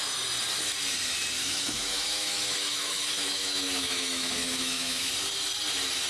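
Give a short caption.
Power tool cutting, with a grinding hiss and a motor pitch that sags and recovers again and again under load.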